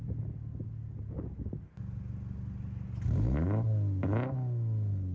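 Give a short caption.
2022 Toyota GR86's 2.4-litre flat-four engine heard through an aftermarket catback exhaust, idling steadily.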